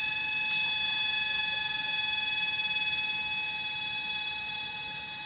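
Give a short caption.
A loud, steady, high-pitched whine with several pitches held together.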